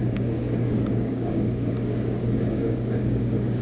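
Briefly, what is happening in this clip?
A steady low mechanical hum.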